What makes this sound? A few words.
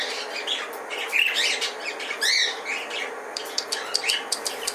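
budgie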